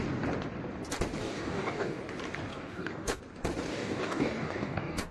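Firecrackers going off in rapid succession: a dense, continuous crackle broken by several louder, sharp bangs.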